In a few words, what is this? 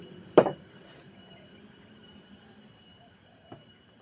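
chopping wood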